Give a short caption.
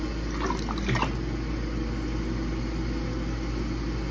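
Electric potter's wheel running with a steady hum while a wet clay bowl spins under the potter's hands.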